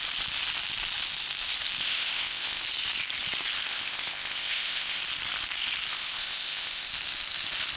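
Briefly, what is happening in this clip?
Thick sliced steak sizzling steadily in its fat on a hot iron griddle plate, with a few faint clicks.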